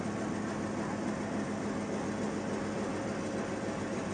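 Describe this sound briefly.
Class M10 diesel locomotive's engine running steadily as the locomotive moves slowly up to a coach to couple.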